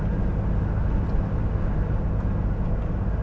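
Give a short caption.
Volvo FH 460 truck's 13-litre six-cylinder diesel running steadily under way, with a constant low engine drone over road and tyre noise.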